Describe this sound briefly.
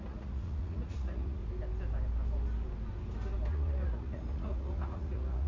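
Cabin sound of a moving KMB ASU-class double-decker bus: deep engine and drivetrain rumble with a steady whine, and passengers' voices over it.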